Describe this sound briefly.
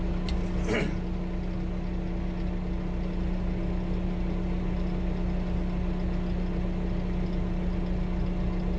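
A 650 dozer's diesel engine idling steadily, heard from inside the cab.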